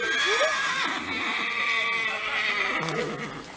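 A horse whinnying: one long call lasting about three seconds that falls slightly in pitch toward the end.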